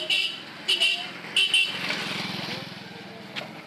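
Several short vehicle horn toots in quick succession, then a motorcycle engine running close by for about a second and a half, fading as it moves off.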